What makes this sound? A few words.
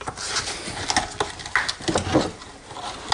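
angle grinder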